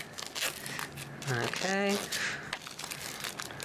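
Clear plastic shrink wrap being torn and peeled off a cardboard box, crinkling irregularly, with one sharp click a little past the middle.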